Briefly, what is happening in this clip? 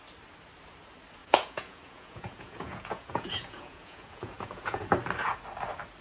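A long plastic box being handled on a seed tray.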